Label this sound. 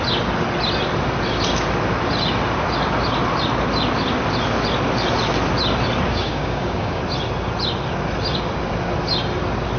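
bird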